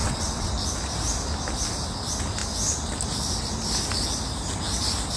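A chorus of night insects chirping, a high-pitched pulsing about twice a second, with a few faint clicks.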